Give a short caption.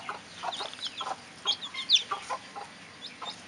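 Domestic hens clucking in quick, repeated short calls, with chicks peeping high above them.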